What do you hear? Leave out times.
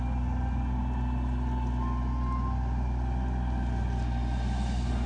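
Kubota 24-horsepower compact tractor's diesel engine running steadily as the tractor drives across the field pulling a ploughing implement.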